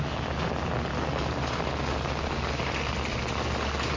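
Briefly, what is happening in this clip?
Steady rain falling and pattering on surfaces, a dense hiss of drops.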